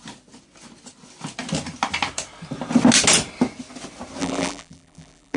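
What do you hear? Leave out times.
Hands taking apart an industrial vacuum cleaner's motor head: irregular clicks, knocks and scraping as its parts are pried and pulled loose, with several sharper knocks.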